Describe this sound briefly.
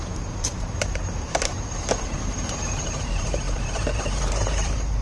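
A 1/10-scale RC rock crawler on JConcepts Megalithic tires clambering over boulders.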